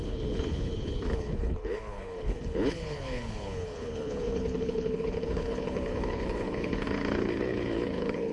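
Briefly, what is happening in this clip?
1992 Honda CR125's 125 cc two-stroke single-cylinder engine running as the dirt bike is ridden.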